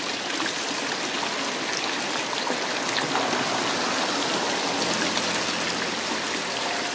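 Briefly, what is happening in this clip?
Spring water running steadily from two plastic pipes into overflowing buckets, splashing and trickling onto a metal drain grating.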